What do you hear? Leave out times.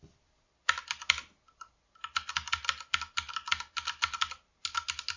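Typing on a Ducky One 2 SF mechanical keyboard with Cherry MX Brown tactile switches.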